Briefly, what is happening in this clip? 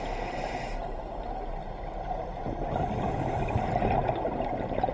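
Scuba regulator exhalations heard underwater.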